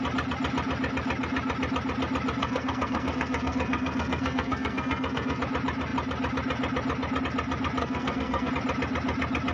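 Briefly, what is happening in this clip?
A fishing boat's inboard engine running steadily, heard from on deck, with a fast even beat over a steady low hum.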